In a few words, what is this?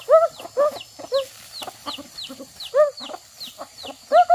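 chicken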